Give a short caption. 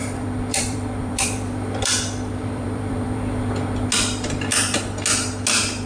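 Detent clicks of an analog oscilloscope's rotary selector knobs being turned: sharp, irregular clicks, sometimes several in quick succession, over a steady low electrical hum.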